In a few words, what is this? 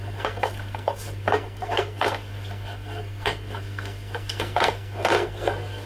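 monitor stand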